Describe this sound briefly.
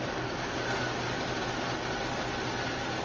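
1997 Marvel MV460 APC tilt-frame vertical band saw running and cutting through a large metal block.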